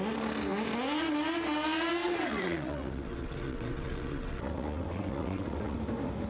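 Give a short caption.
Naturally aspirated Honda drag car making a full-throttle quarter-mile pass.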